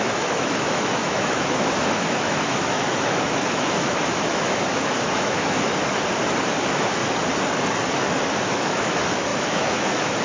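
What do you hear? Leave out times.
Fast-flowing river water rushing steadily past boulders.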